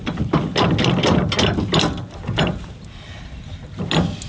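A run of sharp metal clicks and clinks, about eight in two and a half seconds and one more near the end, from the steel drop-hitch shank and receiver being worked by hand.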